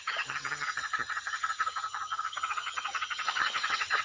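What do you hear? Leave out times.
A steady chorus of calling animals: a rapid, even pulsing that goes on without a break.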